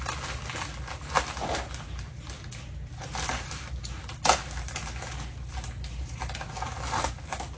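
Plastic mailer bag crinkling and rustling as it is pulled and torn open by hand, with two sharper clicks, the louder about four and a half seconds in.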